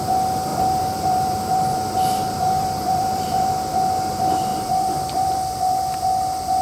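Japanese railway level-crossing alarm ringing: a single bell tone struck about twice a second, each stroke fading before the next, in an even, unbroken rhythm. It is the warning that a train is about to cross.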